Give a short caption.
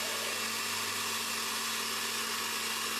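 Oster countertop blender motor running, blending cilantro with beer, in three bursts.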